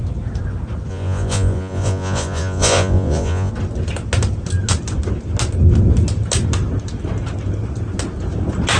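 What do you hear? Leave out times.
Wood fire crackling in an open wood stove.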